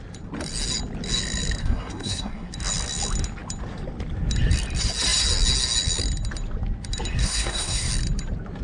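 Spinning reel being cranked to reel in a hooked fish, its gears giving a fast clicking whir in spurts of a second or two with short pauses, over a low wind rumble on the microphone.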